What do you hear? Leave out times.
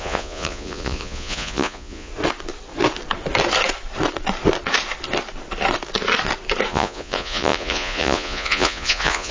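Frozen matcha ice being bitten and chewed: dense, continuous crunching.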